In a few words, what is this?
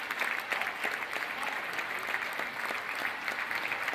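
audience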